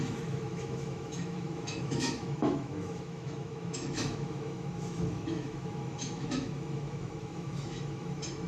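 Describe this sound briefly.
A steady mechanical hum, like a motor running, with scattered clicks and light knocks of tools or metal.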